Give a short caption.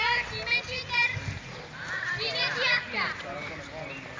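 Children's high-pitched voices shouting and calling out while they play, in several short bursts with lulls between them.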